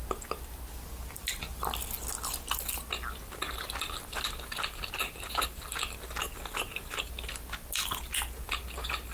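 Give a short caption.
Close-miked eating of budae jjigae: wet chewing and biting of sausage and noodles, with many small clicks of chopsticks and a wooden spoon.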